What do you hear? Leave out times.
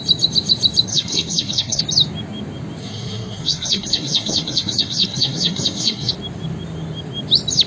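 White-headed munia singing.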